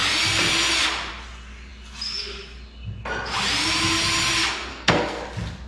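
Cordless drill run twice in short bursts of about a second each, the motor spinning up and winding down each time, followed by a single sharp knock.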